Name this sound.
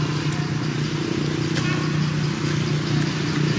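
engine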